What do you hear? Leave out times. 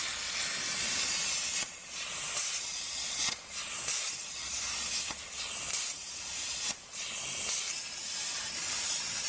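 CNC plasma cutter's arc and air jet hissing steadily as the torch cuts 2 mm galvanized sheet on a water-cooled table. The hiss breaks off for a moment about a dozen times, as the arc stops and re-strikes between cut segments.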